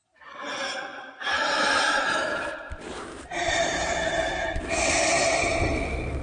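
Heavy, breathy vocal sounds: a run of about five long breaths or gasps, starting just under half a second in after silence.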